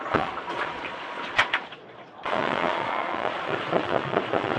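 Spray water from a hose running down through a pickup roller lid's drain channels and draining out, with a sharp knock about one and a half seconds in. About halfway through, a steady rushing noise starts suddenly.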